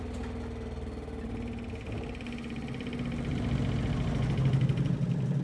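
Spin basket of a portable twin-tub mini washing machine running, its motor humming steadily and growing louder, with a buzzing rattle as the machine shakes; it cuts off right at the end.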